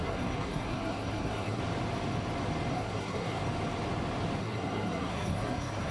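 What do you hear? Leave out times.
Fire pumper's engine running at high revs to drive its water pump during firefighting: a loud, steady drone with several constant whining tones over it.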